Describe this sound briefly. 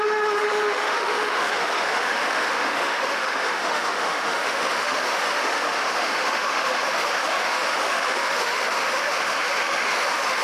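Steam locomotive pulling away with a train.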